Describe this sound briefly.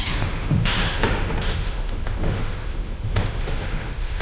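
Soft, irregular puffs of unpitched breath and air noise from the wind instruments of a nohkan, piri, sheng and clarinet quartet.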